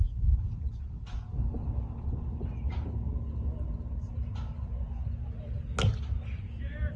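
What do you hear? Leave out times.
Bat striking a pitched baseball.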